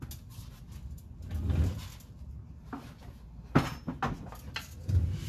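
Tools being handled and set down: scattered clunks and knocks. The sharpest come in a quick cluster about three and a half seconds in.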